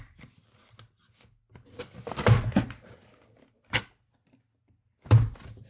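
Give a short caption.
Paper and cardboard handled while a boxed kit is unpacked: a paper packing slip pulled off and a cardboard box turned over and opened, heard as short rustles and scrapes with a few sharp knocks.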